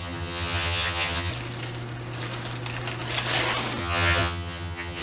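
Candy packaging being handled and crinkling in uneven bursts, with a dull thud about four seconds in, over a steady low electrical hum.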